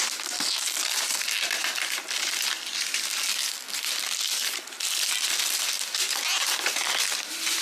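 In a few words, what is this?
plastic wrap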